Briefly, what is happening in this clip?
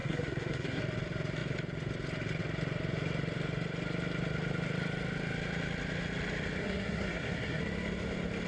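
A quarter midget race car's small single-cylinder engine running steadily, heard from on board.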